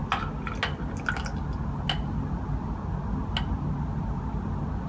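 A handful of sharp, briefly ringing glass clinks, spaced irregularly over the first few seconds, as a glass graduated cylinder is tipped against a glass beaker to pour in aqueous ammonia. A steady low hum runs underneath.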